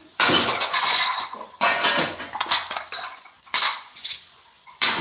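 Pot lids clattering and knocking against each other as they are handled and stacked into a cabinet, in four separate bursts with a metallic ring.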